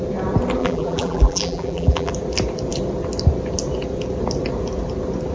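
Baby monkey biting and chewing a soft peeled banana: small wet mouth clicks and smacks. A few soft low thumps, the loudest about one and a half seconds in.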